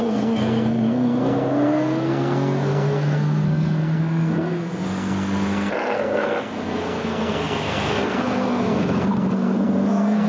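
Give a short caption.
TVR Griffith 200 race car's tuned Ford 289 V8 run hard up a hillclimb.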